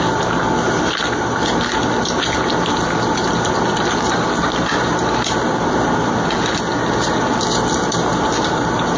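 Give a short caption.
Catit flower-top pet water fountain trickling steadily, with irregular sharp clicks and splashes from ferrets lapping water from its bowl.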